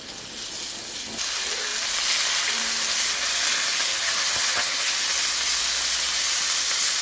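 Thin strips of gyros-seasoned meat sizzling in hot oil in a frying pan. The sizzle gets much louder about one and a half seconds in and then holds steady.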